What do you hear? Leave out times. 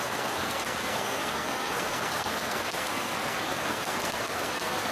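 Steady heavy rain: an even hiss of falling rain with scattered sharp ticks of individual drops hitting a surface.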